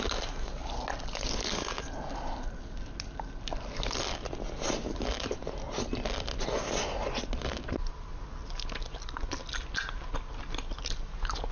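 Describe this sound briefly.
Close-miked eating: a crunchy food bitten and chewed.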